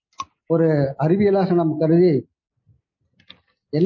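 A man speaking for about two seconds over a video call. A sharp click comes just before he starts, and a few faint clicks come about three and a half seconds in.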